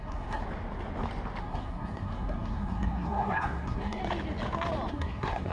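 Horses' hooves clip-clopping in an irregular run of short clicks, with a person's voice briefly in the middle.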